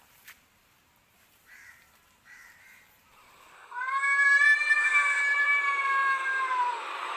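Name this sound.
cat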